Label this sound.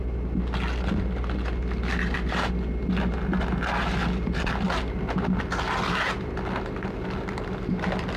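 wrapping paper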